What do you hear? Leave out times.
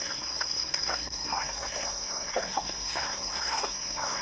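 Shallow forest stream trickling over rocks, with irregular splashes and sloshes as a person scoops water with a plastic bag and wades barefoot through it. A constant high-pitched buzz sits over the water.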